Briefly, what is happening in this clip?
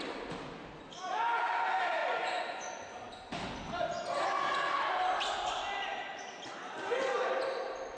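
Indoor volleyball rally: repeated sharp smacks of the ball on hands and the floor.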